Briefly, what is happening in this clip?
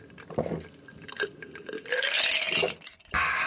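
A drink being gulped from a glass, close to the microphone: a few separate swallows.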